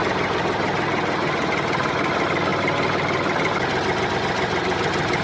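Small motor of a DIY miniature tractor running steadily with a fast, even rattle.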